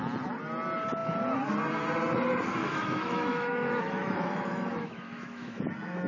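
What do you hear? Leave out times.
A herd of Simmental calves mooing, many calls overlapping one another almost without a break.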